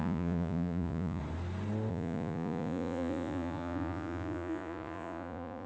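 A car engine under acceleration, its note climbing steadily in pitch, then dropping at an upshift about five seconds in and climbing again.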